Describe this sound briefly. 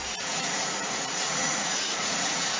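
Vacuum cleaner running steadily, its hose nozzle working over the kitchen floor.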